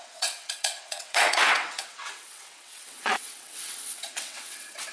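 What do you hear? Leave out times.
Kitchen handling sounds: dishes and utensils knocking and clinking at irregular moments.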